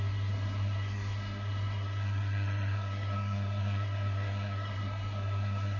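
1974 KONE traction elevator running: a steady electrical hum with a strong low drone and several fainter steady tones above it.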